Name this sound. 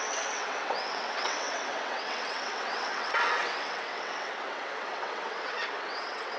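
bird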